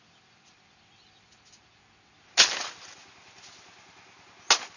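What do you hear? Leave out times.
Banana leaf stalks snapping.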